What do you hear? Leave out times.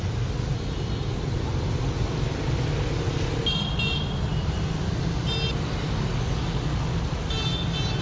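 Busy road traffic.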